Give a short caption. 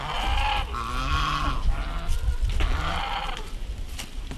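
Farmyard fowl calling.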